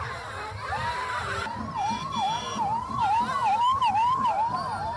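A siren yelping in quick repeated rising-and-falling sweeps, about two to three a second, starting about half a second in, over the noise of a street crowd.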